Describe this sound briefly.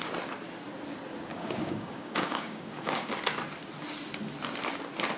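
Paper rustling and crinkling as a folded paper cone is shaken and tapped to pour flour into a plastic bottle.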